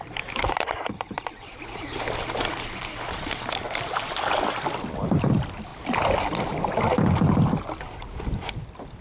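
Sharp clicks from a baitcasting reel about a second in, then several seconds of irregular water splashing and sloshing as a small bass is reeled to the kayak and swung out of the water. The loudest surges come around five and a half and seven seconds in.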